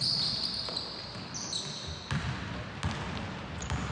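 Basketball game on a hardwood gym floor: sneakers squeak on the court and a basketball bounces several times in the second half as a player dribbles.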